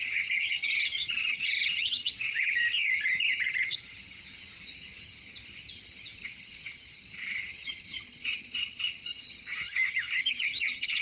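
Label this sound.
bird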